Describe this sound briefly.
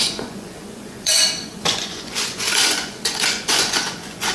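Kitchen utensils knocking and clinking against a large metal tin can and serving dishes.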